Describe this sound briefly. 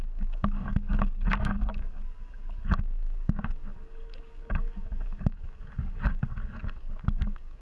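Sea water sloshing and splashing around an action camera held at the surface, with many irregular knocks and thumps.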